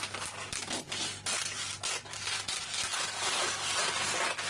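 Scissors cutting across a sheet of wonder web fusible web: a quick run of snips with a crackling rustle of the sheet.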